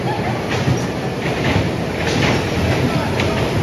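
Electric bumper cars running around a concrete rink, a steady low rumble of their motors and wheels.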